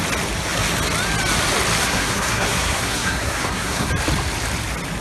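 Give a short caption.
Steady wind rumbling on the microphone over a low wash of distant boat engines and river water.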